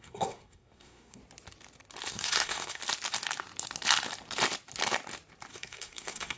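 Foil wrapper of a 2015 Topps Platinum card pack crinkling and tearing as it is ripped open by hand, the crackling starting about one and a half seconds in and running on in a dense string of sharp crinkles.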